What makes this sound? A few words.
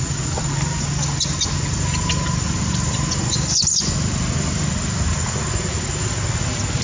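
baby monkey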